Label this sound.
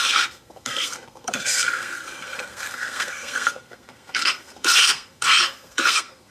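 spoon stirring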